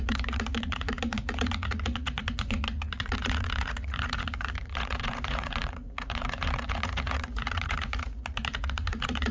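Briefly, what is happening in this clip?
Fast, continuous typing on a mechanical keyboard built with stock (unlubed) Akko V3 Cream Blue long-pole tactile switches: a dense run of key clacks.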